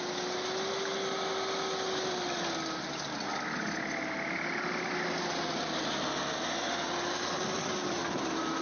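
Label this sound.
brush mower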